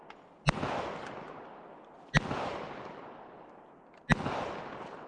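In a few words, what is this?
shotgun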